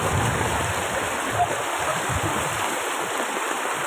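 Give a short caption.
Muddy rainwater runoff rushing steadily over the ground in the rain.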